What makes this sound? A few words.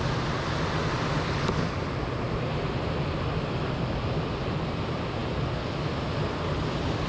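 ocean surf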